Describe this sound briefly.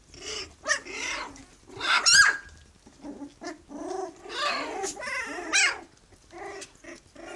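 A litter of three-week-old Tibetan terrier puppies yipping as they tussle: many short, high calls, with several loud, sharp yelps among them.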